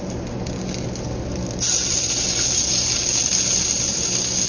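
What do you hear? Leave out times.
Bacon wrapped around a grilled cheese sandwich sizzling in a frying pan as it is seared on its edge, with scattered small pops of spitting fat.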